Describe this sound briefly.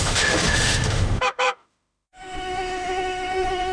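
Quadcopter drone's propellers buzzing steadily in hover.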